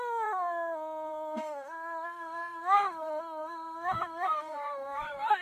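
Miniature schnauzer howling in imitation of a fire truck siren: one long held howl that dips in pitch, then a string of shorter wavering howls that rise and fall, coming quicker toward the end.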